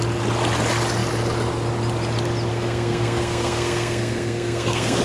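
A boat's outboard motor hums steadily, one constant low drone with a higher tone above it, over wind on the microphone and small waves at the water's edge. A brief sharp knock comes near the end.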